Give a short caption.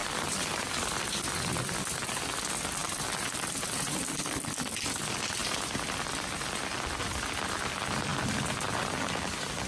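Steady rain falling, a dense hiss with many small drop taps all through.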